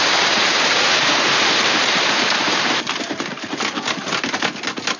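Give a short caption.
Atlantic bluefin tuna thrashing in a trap net.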